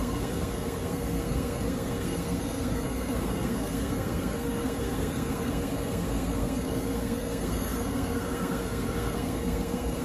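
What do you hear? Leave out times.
Electric bench polishing machine running with a steady hum while a steel deba kitchen knife is held against its spinning wheel and polished.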